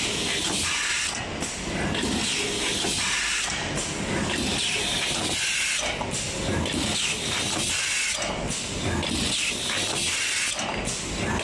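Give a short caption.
DS-M2 boat-shaped paper plate forming machine running: a steady hiss with knocks.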